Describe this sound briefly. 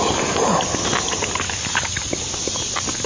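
A man eating noodles off a plastic spoon.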